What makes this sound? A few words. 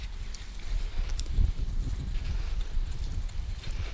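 pinpointer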